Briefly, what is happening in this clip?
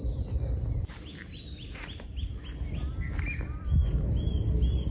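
Outdoor ambience: a steady high drone of insects.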